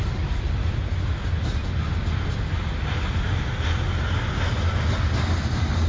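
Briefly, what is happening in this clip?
Freight train cars, tank cars and covered hoppers, rolling past: a steady rumble of steel wheels on the rails, heaviest in the low end.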